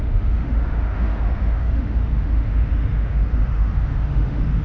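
Twin piston engines of a Cessna 414A Chancellor running at low power as the aircraft taxis, a steady, even drone with a strong low rumble.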